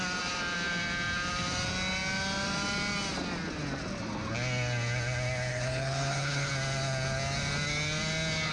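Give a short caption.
Racing kart engine heard from on board under hard acceleration.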